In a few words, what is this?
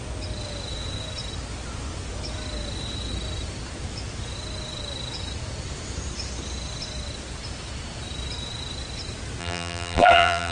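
animal call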